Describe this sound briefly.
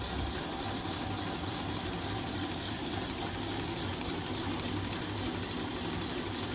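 A slightly broken whisk beaten fast and steadily against a bowl, a continuous rapid rattle. Eggs are being whisked vigorously while hot milk is poured in to temper them.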